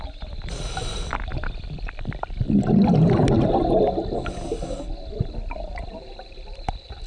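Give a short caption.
Scuba divers breathing underwater through their regulators.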